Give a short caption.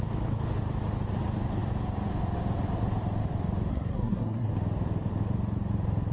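Buell Blast's single-cylinder engine running under way on a road ride, its note shifting in pitch a few times as speed and gears change, with wind rush over the microphone. The carburettor has a freshly fitted jet kit.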